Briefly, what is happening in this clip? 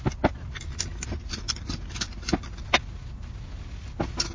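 Scattered light metallic clicks and clinks as a drill press V-belt pulley assembly is handled and taken apart, with small screws and nuts set down on a wooden bench.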